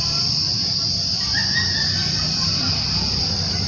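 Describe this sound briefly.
Steady high-pitched chirring of insects over a low background rumble, cutting in abruptly a moment in.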